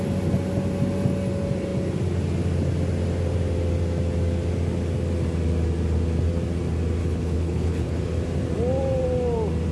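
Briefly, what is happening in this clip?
Komatsu PC 210 excavator's diesel engine and hydraulics running steadily, heard from the cab.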